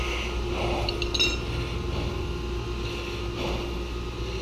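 Metal hand tools and fittings clinking as they are handled and set down: one sharp clink at the start and a few more ringing clinks a little over a second in. A steady low hum runs underneath.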